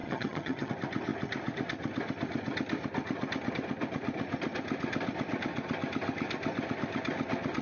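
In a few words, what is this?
engine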